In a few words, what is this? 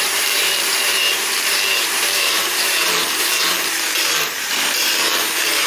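angle grinder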